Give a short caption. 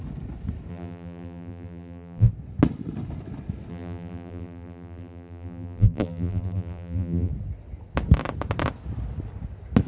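Aerial firework shells bursting one after another.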